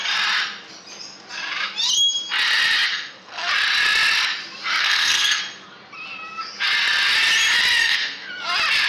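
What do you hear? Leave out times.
Sun conure screeching.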